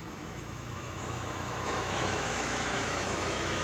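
A steady rushing background noise, like distant engine or traffic noise, swells over the first two seconds and then holds.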